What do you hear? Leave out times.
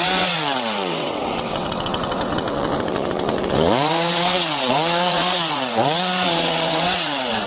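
ZimAni 450 two-stroke petrol chainsaw bucking a felled dry spruce trunk. It runs at full throttle in the cut for long stretches, broken several times by runs of quick revs that rise and fall in pitch.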